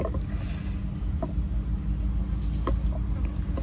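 Steady high-pitched drone of insects, with about four short clucks spaced through it.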